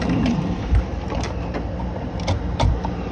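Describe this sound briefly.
Navien NCB-240E combi boiler powering up after being plugged in.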